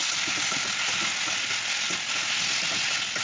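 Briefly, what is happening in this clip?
Cubed potatoes frying in hot oil in a wok.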